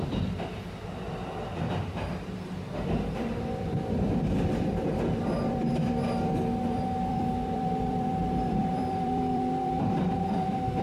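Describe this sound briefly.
Interior running sound of a Kintetsu 23000 series Ise-Shima Liner motor car with a Mitsubishi GTO VVVF inverter.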